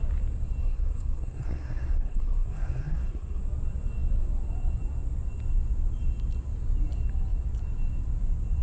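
A crow cawing twice in quick succession, about two seconds in, over a steady low rumble of wind on the microphone.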